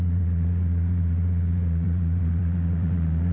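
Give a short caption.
Boat's engine running steadily at cruising speed, a deep even drone, with the rush of water and wake along the hull.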